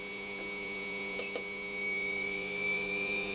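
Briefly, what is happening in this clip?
Small electric motor running at speed, around 3,000 rpm, with a steady hum under a high whine.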